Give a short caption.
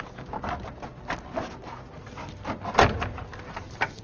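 AC cooling fan's plastic shroud being squeezed into place beside the radiator: a string of light clicks and knocks.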